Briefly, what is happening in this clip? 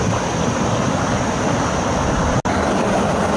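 Steady rush of a mountain stream running high and spilling over rocks.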